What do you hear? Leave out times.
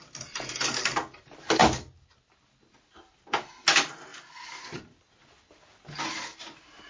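Retractable steel tape measure being pulled out along a wooden shelf frame and let back in, giving a string of sharp clicks, short scrapes of the blade and knocks on the timber.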